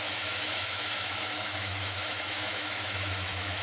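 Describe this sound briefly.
Manual stone edge-profiling machine running, its spinning tool grinding the edge of a curved stone piece held against it by hand. The grinding noise is steady, over a low motor hum that swells and eases several times.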